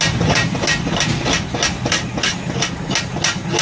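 Sharp, evenly paced clicks, about three a second, from hands working on a steel plate set on a bucket, over a steady low hum.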